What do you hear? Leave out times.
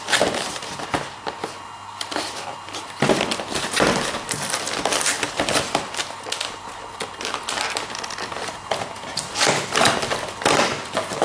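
Cardboard box and packaging of an external hard drive being opened and handled: a steady run of irregular rustling, crinkling, scraping and light tapping and clicking.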